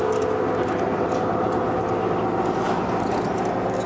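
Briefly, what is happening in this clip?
New Flyer D40LF transit bus running steadily, heard from on board: an engine hum with a steady whine over it and light rattles.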